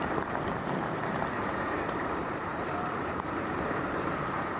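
Steady city street ambience, mostly road traffic noise.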